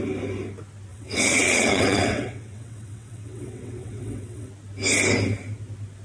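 A man breathing out hard twice, about three and a half seconds apart, while holding a handstand, with faint breathing in between.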